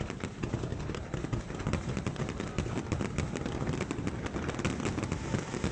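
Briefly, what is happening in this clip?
Aerial fireworks display.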